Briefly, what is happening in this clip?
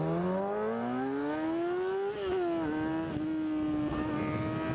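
Sport bike's inline-four engine pulling away hard from a stop.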